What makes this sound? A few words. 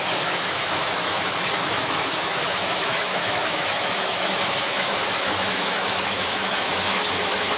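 waterfall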